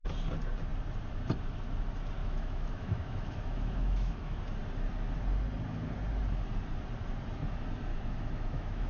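Cabin sound of a 2020 Mahindra Thar diesel automatic crawling along a muddy, rutted track in four-wheel-drive low range: a steady low engine drone with tyre and suspension noise, cutting in suddenly just after the start, with a single knock about a second in.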